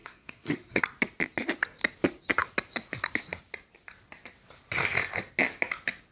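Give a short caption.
A boy beatboxing into his cupped fist: a quick run of mouth clicks and pops.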